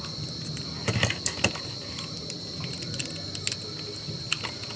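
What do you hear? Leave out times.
Scattered small clicks and knocks of hard plastic parts of an RC dump truck's chassis being handled and pried apart.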